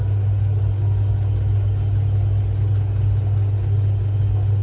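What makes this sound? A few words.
washing machine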